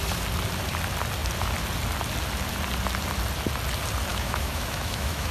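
Steady rain falling, with scattered ticks of individual drops hitting.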